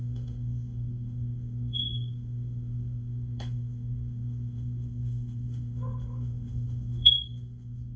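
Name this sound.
chirp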